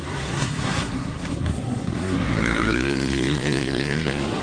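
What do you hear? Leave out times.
Motocross dirt bike engines revving, the pitch rising and falling again and again as the bikes throttle up and back off.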